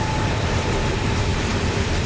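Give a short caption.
A coal train passing close by: the deep steady rumble of its diesel locomotives and the rolling noise of coal hopper cars on the rails.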